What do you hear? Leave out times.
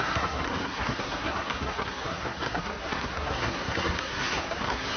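Two trains passing at speed on adjacent tracks: steady rushing air and rail noise with a fast, dense clatter of steel wheels as the oncoming train's coaches sweep past close by. Wind buffets the microphone at the open carriage door.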